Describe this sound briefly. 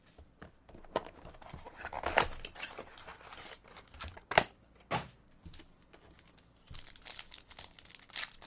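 Foil trading-card packs and their cardboard box being torn open by hand: ripping and crinkling of the wrapper, with several sharp snaps.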